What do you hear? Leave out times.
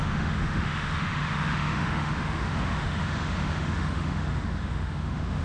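Steady rumble of road traffic.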